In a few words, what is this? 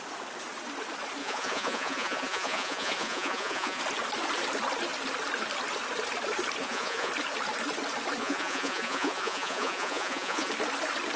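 stream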